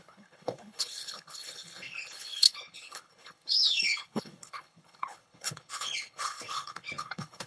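African grey parrot chicks making short squawks and calls, with one louder falling squawk about four seconds in, among scattered taps and rustles from the paper bedding.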